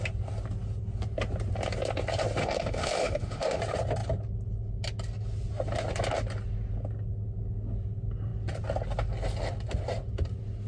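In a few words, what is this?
eating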